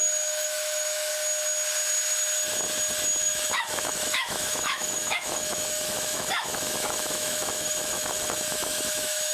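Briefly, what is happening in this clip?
Vacuum cleaner motor running with a steady high whine, and a Lhasa Apso puppy barking and yipping at it in short bouts.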